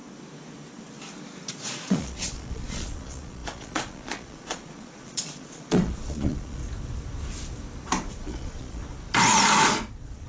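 Clicks and knocks of the cord and saw being handled, then a Bauer 16-inch 14.5-amp electric chainsaw's motor and chain run in two short bursts of about a second each, the whine winding down after each release, and start up again just before the end.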